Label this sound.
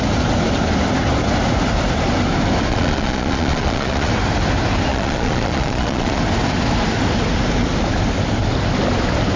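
traffic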